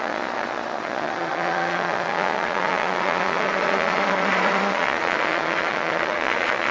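Honda CB600F Hornet's inline-four engine running at a steady cruise under heavy wind rush on the helmet microphone. The engine note changes about five seconds in.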